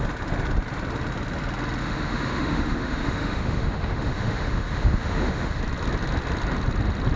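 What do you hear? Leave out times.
Yamaha XT250 trail bike's single-cylinder four-stroke engine running as it rides along a road, mixed with wind noise on the microphone.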